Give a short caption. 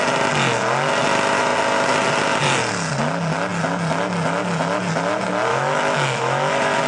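Small pickup truck doing a burnout: its engine held at high revs while the rear tires spin on the pavement, the revs dipping briefly and climbing back again several times.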